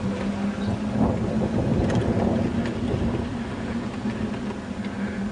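A vehicle moving along a road: a steady low motor hum over road and wind noise. The hum fades near the end.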